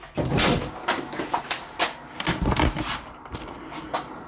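A run of irregular knocks and clicks, handling noise, loudest about half a second in and again about two and a half seconds in.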